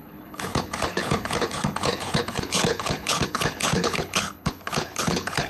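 Hand-operated vegetable slicer cutting red onions, a rapid clacking of plastic parts and blade strokes, about three a second, starting about half a second in.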